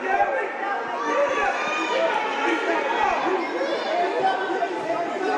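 Gymnasium crowd chatter: many voices talking and calling out at once, echoing in the hall, with a few low thumps.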